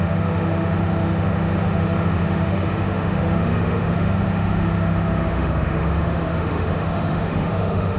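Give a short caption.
Diesel engine of a Hitachi hydraulic excavator running steadily under working load while the arm and bucket dig and move soil, its note shifting a little as the hydraulics take up and ease off load.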